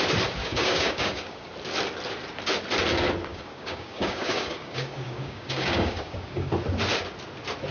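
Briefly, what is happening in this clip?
A Belgian Malinois puppy scrambling about among fabric cat toys and a play tunnel: irregular rustling, scuffing and light knocks, a dozen or so bursts of varying loudness.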